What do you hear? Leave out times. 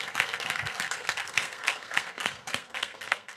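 Audience applauding.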